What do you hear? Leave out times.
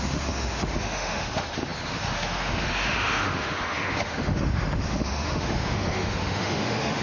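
Loaded logging truck's diesel engine revving up and down again and again as it labours under load through deep mud, over a steady low rumble.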